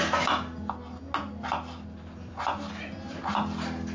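Kitchen knife chopping a peeled raw potato on a wooden cutting board: a handful of sharp, irregularly spaced knocks of the blade hitting the board, the loudest about half a second in.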